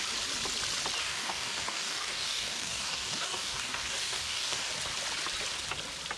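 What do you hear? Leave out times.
Water pouring and splashing steadily from the clay pots of a bullock-driven Persian wheel into its wooden trough.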